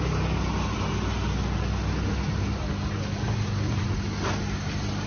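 Steady low machine hum of shop equipment, such as the refrigerated fish counters and live seafood tanks, with a brief knock at the start and another about four seconds in.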